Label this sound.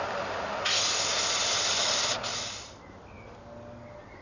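belt sander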